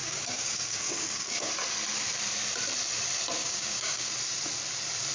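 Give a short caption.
Chopped beef tripe sizzling as it fries in an aluminium pot. A spatula scrapes and knocks against the pot now and then as it is stirred.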